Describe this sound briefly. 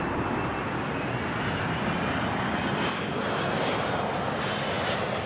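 Airbus A380-861 jet airliner landing: its four Engine Alliance GP7270 turbofans make a loud, steady jet noise as it passes close and touches down.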